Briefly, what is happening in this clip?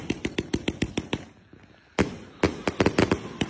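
Fireworks going off in rapid volleys.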